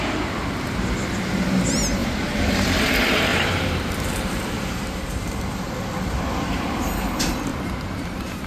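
Steady street traffic noise with a low rumble, swelling about two and a half to three and a half seconds in as a vehicle passes; near the end, a few small kitten mews begin.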